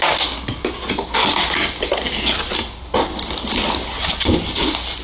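Hands rummaging in an opened cardboard product box, rustling packaging and paper with scattered clicks and knocks, and a dull thump near the end.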